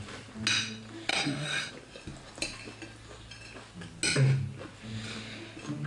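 Eating utensils clinking and scraping against a plate of food: about four sharp clinks spread through, some drawn out into short scrapes.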